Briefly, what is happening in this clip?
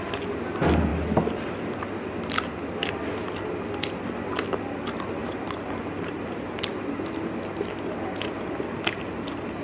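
Rice being mixed and squished by hand on a stainless steel plate, with frequent sharp clicks and scrapes of fingers against the metal.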